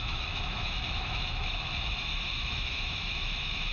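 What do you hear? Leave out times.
Motorcycle riding along a road.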